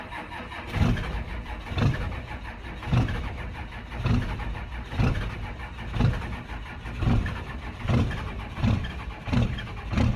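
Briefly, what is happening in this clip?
Cold start of a 12-valve Cummins 5.9 inline-six diesel through a 5-inch straight-pipe exhaust.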